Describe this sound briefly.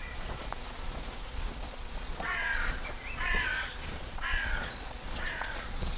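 Woodland birdsong: small songbirds repeating short, high, falling whistled notes.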